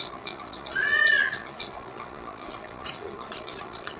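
A single short animal call, rising then falling in pitch, about a second in, over faint clicking about four times a second.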